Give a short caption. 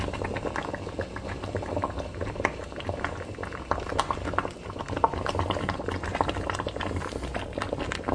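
Thick chicken mole sauce bubbling in a saucepan at a simmer, with a steady stream of irregular soft pops as bubbles break through the surface.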